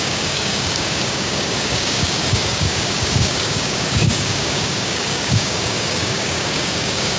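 Steady hiss from the sound system of a handheld microphone, with a few soft handling bumps as the hands shift on the microphone, the loudest about four seconds in.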